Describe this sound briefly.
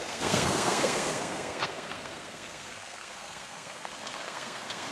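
Waves washing on the shore in slow swells.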